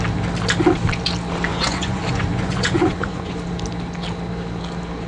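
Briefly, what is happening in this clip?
Crispy fried tilapia crackling as it is pulled apart by hand and chewed.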